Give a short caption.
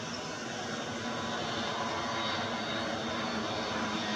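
Tupolev Tu-204-100 airliner's PS-90A turbofan engines on final approach, gear down. There is a steady jet whine over a rumble, slowly growing louder as the plane nears.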